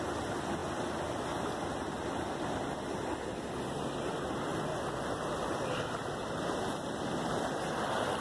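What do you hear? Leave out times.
Swollen, flood-stage river rushing past a bridge in a steady, loud wash of water noise, with floodwater churning white against the stone abutment.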